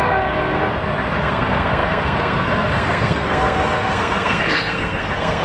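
Electric ducted fan of a 90 mm EDF radio-controlled F-18 jet in fast flight: a steady rushing whine whose pitch slides as the jet passes.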